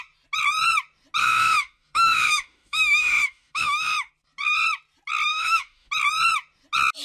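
A monkey calling over and over: a high call that rises and falls in pitch, about ten times, a little more than once a second, with silence between calls.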